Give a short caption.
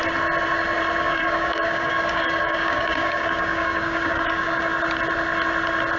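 Small electric winch motor on a Traxxas Summit RC truck whining as it runs.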